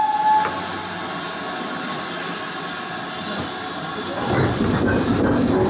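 Steam whistle of GWR 4200-class 2-8-0 tank engine 4270 sounding once for about a second and cutting off sharply, over a steady hiss of steam. About four seconds in, the locomotive's exhaust starts beating in a few heavy, uneven chuffs as it starts the train away.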